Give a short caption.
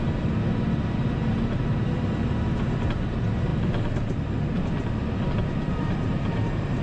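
Kubota M7060 tractor's four-cylinder diesel running steadily under load while pushing snow, heard from inside the cab, with the cab's blower fan hissing over it.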